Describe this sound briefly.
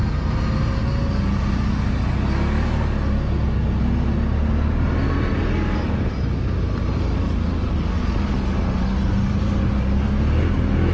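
CFMoto CForce 1000 ATV engine running steadily under way, its pitch rising and falling a few times as the throttle changes.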